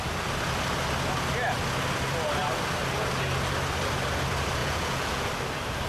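Steady low hum of parked emergency vehicles' engines idling, with faint distant voices about one and a half and two and a half seconds in.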